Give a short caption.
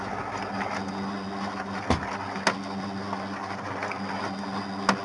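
Pantum M7102DW laser printer running, its drive motor humming steadily.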